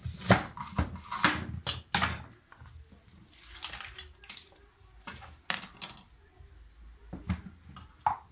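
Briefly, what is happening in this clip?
Kitchen worktop handling sounds: irregular knocks and clinks of dishes, utensils and containers being picked up and set down.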